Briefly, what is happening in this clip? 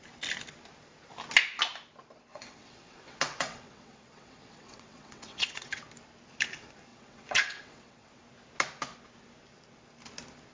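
Eggs being cracked by hand into a mixing bowl.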